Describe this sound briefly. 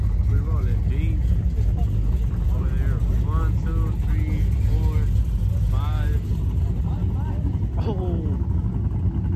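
Pickup truck engines running at close range with a loud, steady deep rumble. People's shouts and whoops come over it in several short bursts in the first two-thirds.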